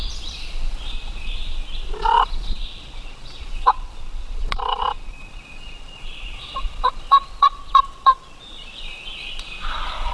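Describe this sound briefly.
Wild turkey gobbling.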